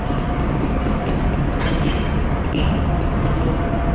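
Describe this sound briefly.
A few light clicks and taps from hands fitting wires and a plastic plug-in terminal block into a LoRa terminal, with faint cable-handling noise.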